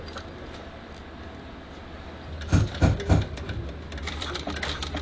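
Industrial post-bed sewing machine stitching leather. A low steady hum with scattered clicks, then a few heavy knocks about two and a half seconds in, the loudest sounds. Near the end the needle starts a rapid, even clicking as stitching gets under way.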